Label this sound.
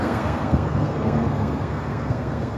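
background rumble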